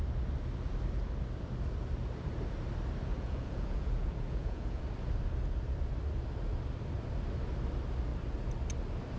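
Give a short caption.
Water lapping around a kayak hull over a steady low rumble.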